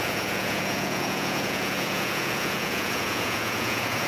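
Loud, steady din of a cargo ship's engine room with the engines running, a constant low drone under a dense mechanical noise and no change throughout.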